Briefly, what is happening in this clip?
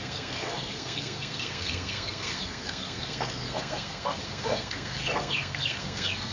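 Chickens peeping.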